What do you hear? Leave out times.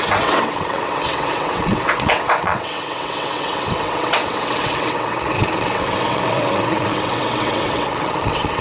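Wood lathe running with a tool rubbing and scraping against the spinning wood.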